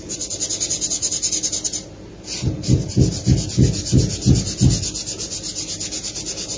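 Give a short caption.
A colouring pen scribbling back and forth on folded kitchen paper towel, colouring in a shape.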